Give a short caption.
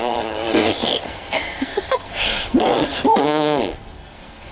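A man making silly noises with his mouth, blowing raspberries through his lips and voicing wobbly, bending sounds in a few short spells.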